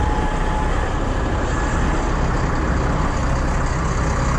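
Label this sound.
diesel engine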